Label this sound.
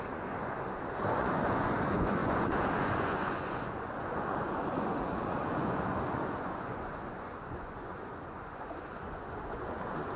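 ocean waves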